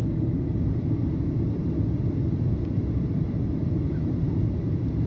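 Cabin noise inside a Boeing 737-800 in flight on approach: a steady low rumble of its CFM56-7B turbofan engines and the air rushing past the fuselage, unchanging throughout.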